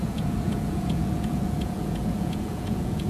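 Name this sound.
ticking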